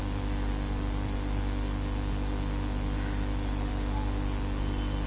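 Steady electrical mains hum with a faint hiss.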